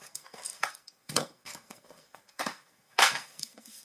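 Trading cards and their foil pack wrappers being handled, giving short, sharp crinkling and rustling bursts about every half second. The loudest burst comes about three seconds in.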